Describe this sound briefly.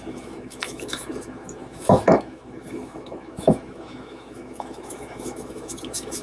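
Hands scooping and pressing chicken into seasoned flour in a glass bowl: a soft, scratchy rustle of flour with fine ticks throughout.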